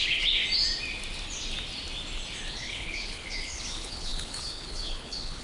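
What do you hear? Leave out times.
Outdoor ambience of several birds calling and chirping.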